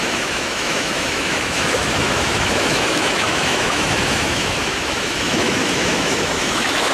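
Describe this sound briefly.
Sea waves breaking on the shore.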